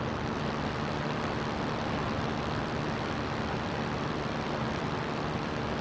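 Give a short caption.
CGS Hawk ultralight's engine and propeller running steadily with a constant drone, mixed with a steady rush of wind noise.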